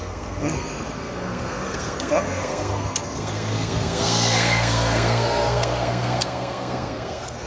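Wind and road rumble while riding a bicycle. A motor vehicle's engine hum swells to a peak about halfway through and then fades as it passes. A few light clicks come from the bicycle's trigger shifter being tapped through the gears.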